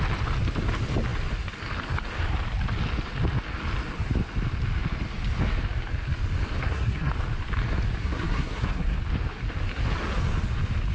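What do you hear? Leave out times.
Wind buffeting the microphone while riding a mountain bike at speed, a steady loud rush with tyre and trail rumble underneath and scattered short knocks and rattles from the bike over rough ground.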